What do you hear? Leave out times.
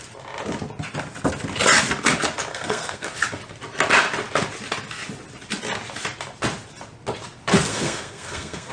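Foil trading-card packs crinkling and tearing as they are handled and opened: a dense, irregular run of sharp crackles.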